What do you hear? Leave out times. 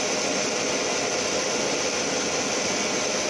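Abrasive wheel of a roll grinding machine grinding the flutes of a corrugated steel roll under coolant: a steady hiss with a high whine over it.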